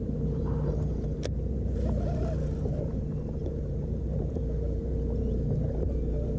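A bass boat's electric trolling motor runs steadily, a low hum with a higher whine above it, starting up right at the beginning.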